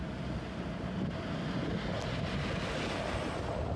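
Wind buffeting a moving microphone: a steady low rumble with hiss, and one short click a little past two seconds in.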